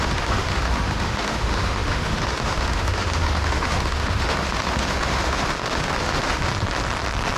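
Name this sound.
rain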